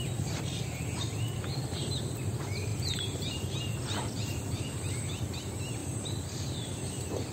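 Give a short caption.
Rural outdoor ambience.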